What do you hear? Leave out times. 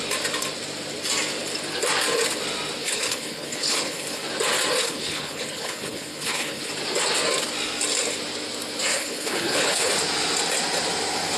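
Multihead combination weigher running.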